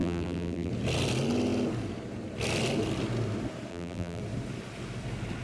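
Big-block V8 of a 1970 Chevelle SS 454 running, with two brief rises in revs about one and two and a half seconds in.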